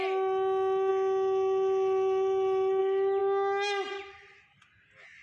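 Conch shell (shankh) blown in one long, loud, steady note. It ends about three and a half seconds in with a quick drop in pitch as the breath runs out. Voices briefly shout over the first half-second.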